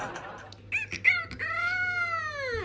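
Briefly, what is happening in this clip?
French bulldog puppy howling.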